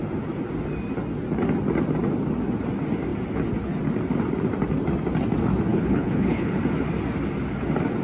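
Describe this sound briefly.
Fireworks display.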